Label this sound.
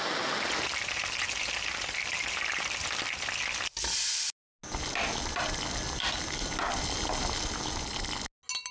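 crackling noise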